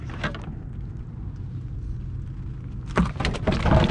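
A flounder flopping against a kayak's plastic front hatch as hands push it into the hatch box: a quick run of thumps and knocks on the plastic starting about three seconds in, over a steady low rumble.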